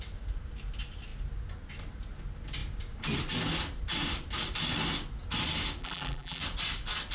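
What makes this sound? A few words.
screw driving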